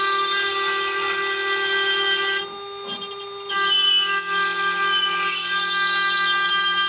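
CNC router spindle whining steadily as its bit mills a tenon into a wooden block, with the hiss of the cut over the whine. About two and a half seconds in, the sound drops for about a second, then picks up again.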